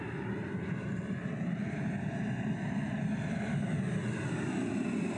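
Large electric ducted-fan model jet (JETFAN-120 PRO fan on a HET 800-73 motor) flying by with a steady rushing roar and fan whine. The whine rises in pitch and gets brighter near the end.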